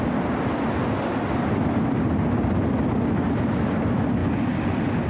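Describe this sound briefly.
Storm wind and heavy surf on the open sea, making one steady, unbroken rushing noise.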